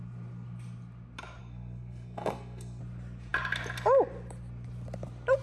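A toddler's brief vocal sound about three and a half seconds in, the loudest moment, amid scattered light clicks and knocks over a low steady hum.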